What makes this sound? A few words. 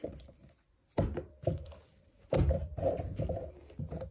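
dough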